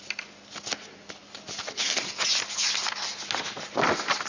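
Sheets of paper rustling as pages are handled and turned close to a microphone, with a few sharp clicks and two louder paper flaps near the end.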